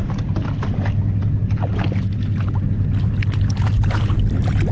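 Water slapping against a fishing kayak's hull under a steady low wind rumble on the microphone. A hooked fish thrashes and splashes at the surface, giving short sharp splashes through the middle and a louder one near the end.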